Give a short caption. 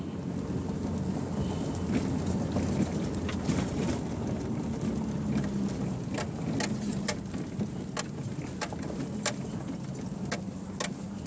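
1999 Subaru Outback's flat-four engine running steadily while the car drives over a rough dirt road, heard from inside the cabin, with road and tyre noise underneath.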